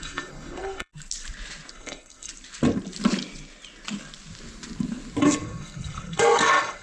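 Metal cooking pots and lids clinking and knocking as they are handled, with the loudest ringing clanks about a second before the end.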